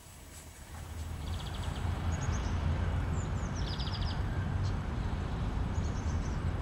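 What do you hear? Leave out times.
Outdoor ambience with birds chirping: short repeated chirps and a few descending calls over a steady rushing background.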